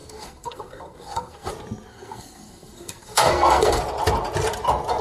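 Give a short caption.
An air compressor's electric motor being twisted and pulled off its mount, metal on metal.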